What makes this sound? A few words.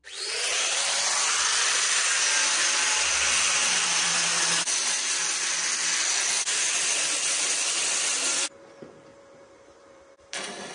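angle grinder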